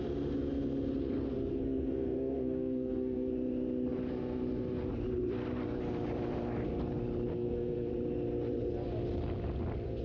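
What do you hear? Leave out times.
Motorcycle engine idling.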